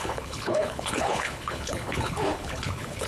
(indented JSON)
{
  "title": "Portugal - Coleja, Portugal",
  "date": "2014-02-20 11:00:00",
  "description": "Coleja, Portugal. Mapa Sonoro do Rio Douro. Douro River Sound Map.",
  "latitude": "41.14",
  "longitude": "-7.24",
  "altitude": "116",
  "timezone": "Europe/Lisbon"
}